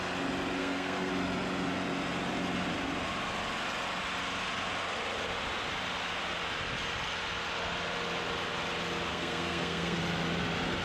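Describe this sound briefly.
Sonalika DI-750 III tractor's diesel engine running steadily under heavy load, pulling a trailer full of sand through soft sand.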